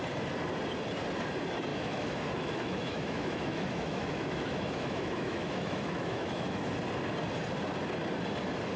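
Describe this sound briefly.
Covered hopper cars of a grain train rolling past at close range, their steel wheels running on the rails in a steady, loud rumble and rattle.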